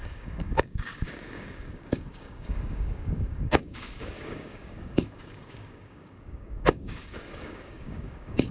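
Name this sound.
firework cake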